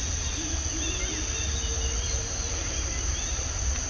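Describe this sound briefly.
Insects droning steadily at one high pitch, over a low, unsteady rumble.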